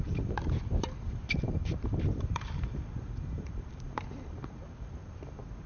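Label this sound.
tennis ball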